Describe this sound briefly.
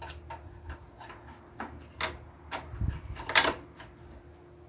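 Light plastic clicks and taps as a push mower's oil-fill cap and dipstick are handled to check the oil level.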